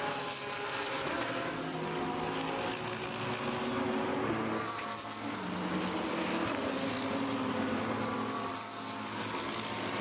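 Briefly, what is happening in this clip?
GT3 race cars at racing speed, led by the Audi R8 LMS EVO II GT3's V10: engine notes rising and falling through gear changes as the cars pass.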